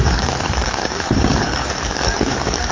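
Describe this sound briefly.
Aerial firework shells bursting, heard as a string of sharp bangs over a constant crackling hiss.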